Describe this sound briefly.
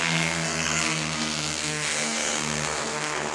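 Multirotor drone's propellers humming steadily in several close pitches.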